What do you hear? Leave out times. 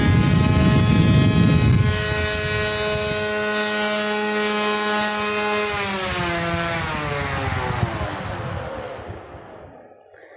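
Homemade table fan's brushless motor and blades running at high speed: a whine of many steady tones over a heavy rush of wind on the microphone.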